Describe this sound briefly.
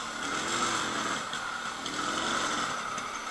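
Jawa 250/353's single-cylinder two-stroke engine running, heard from the rider's helmet. Its revs rise and fall several times.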